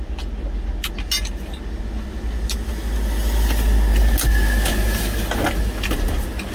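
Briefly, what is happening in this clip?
Metal spoon clinking and scraping against a glass food container in sharp ticks, over a steady low hum.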